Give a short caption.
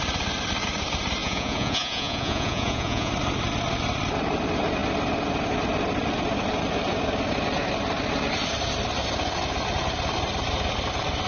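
Homemade engine-driven circular sawmill running, its large blade ripping lengthwise through a mahogany log: a steady engine drone under the hiss of the blade in the wood. The cutting sound shifts a few times as the cut goes on.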